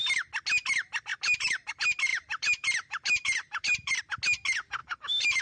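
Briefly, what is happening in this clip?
Grey francolin calling.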